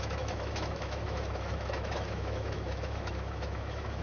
[Hi-MD-recorder Sony MZ-NH900, Beyerdynamic MCE 82]